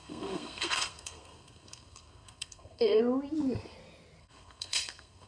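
Small plastic clicks from a child handling a toy foam-dart blaster, with two sharp clicks near the end as it is dry-fired: it is not loaded. A child's voice makes a short wordless sound about halfway.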